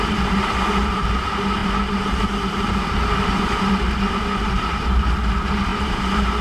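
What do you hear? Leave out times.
2006 Yamaha YZF-R1's inline-four engine running at a steady speed through a Yoshimura titanium exhaust, its pitch holding constant, with wind rumbling over the bike-mounted microphone.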